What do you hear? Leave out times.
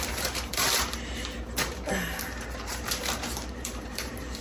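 Light clicks and taps from kitchen handling.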